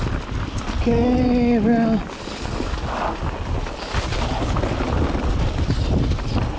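Wind buffeting the microphone throughout, with a short held note, like a hum, a little after a second in that lasts about a second.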